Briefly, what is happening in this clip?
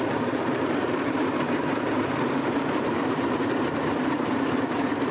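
Loud, steady din of a huge festival crowd, with rapid drumming from a drum band mixed into a dense, unbroken clatter.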